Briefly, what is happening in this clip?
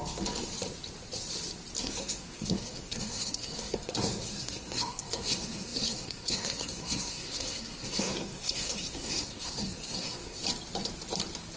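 A spoon stirring chopped vegetables and liquid in an enamel pot: irregular clicks and scrapes of the spoon against the pot, with sloshing liquid.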